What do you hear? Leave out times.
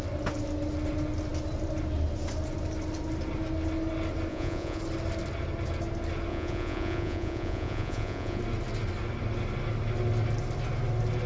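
Cabin noise of the Shanghai maglev train accelerating from about 90 to 150 km/h: a steady low rumble with a tone that slowly climbs in pitch as the speed builds.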